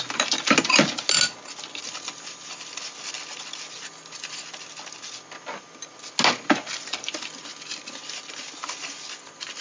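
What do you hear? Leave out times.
Dishes being washed by hand in a stainless steel sink: a soapy sponge scrubbing a frying pan and plates.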